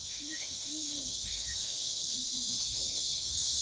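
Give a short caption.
Cicadas in the surrounding trees.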